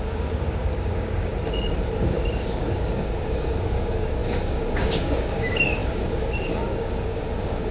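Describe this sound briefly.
Double-decker bus heard from on board: engine and road rumble as the bus slows.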